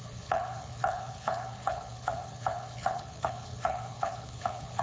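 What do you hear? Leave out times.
Chef's knife slicing onion, carrot and green pepper on a wooden cutting board.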